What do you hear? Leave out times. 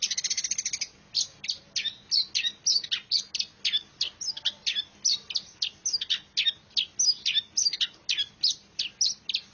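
Long-tailed shrike (cendet) singing.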